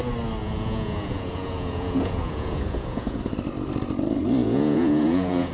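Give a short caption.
Dirt bike engine under hard riding, its pitch rising and falling again and again as the throttle is opened and rolled off.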